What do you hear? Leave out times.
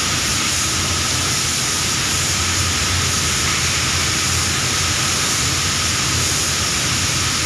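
Steady hiss of an air spray gun laying a clear lacquer coat, over a constant low hum of spray-booth machinery.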